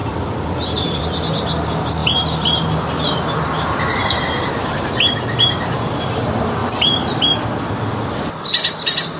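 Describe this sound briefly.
Small wild songbirds chirping and calling, many short high notes and quick sweeping calls in irregular clusters, over a low steady hum.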